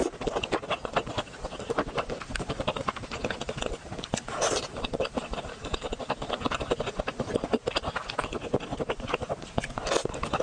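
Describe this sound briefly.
Close-miked eating of spicy tteokbokki rice cakes in sauce: chewing with a dense stream of short wet mouth clicks and smacks.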